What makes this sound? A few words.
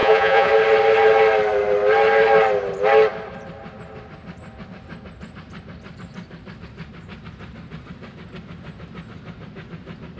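steam locomotive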